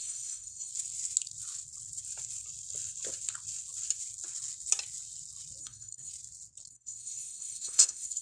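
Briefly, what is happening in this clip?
Close-up eating sounds: a plastic-gloved hand picking and flaking a large cooked tilapia on a plate, and chewing, heard as scattered small clicks and crackles over a steady hiss.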